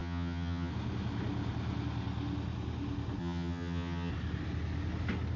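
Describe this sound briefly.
A mainline diesel locomotive pulling a passenger train away from a station.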